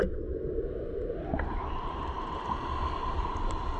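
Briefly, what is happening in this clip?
River water running and gurgling.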